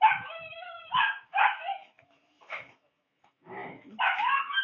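A dog barking and yipping in about six short, pitched cries, one of them drawn out, with a louder run of barks near the end.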